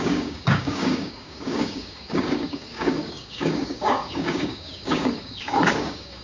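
A cow being milked by hand: short squirts of milk into a pail in a steady rhythm, about two a second, with a sharp click about half a second in and another near the end.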